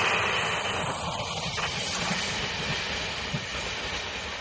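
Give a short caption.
Chu-kuang express passenger coaches rolling past on the rails, the wheels clattering over rail joints with a few sharp clicks.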